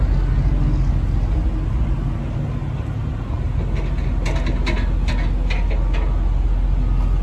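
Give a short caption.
Heavy diesel construction machinery running.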